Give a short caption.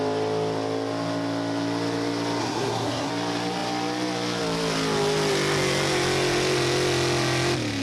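Big-block gasoline V8 of a pulling truck running hard under load as it drags a weight-transfer sled.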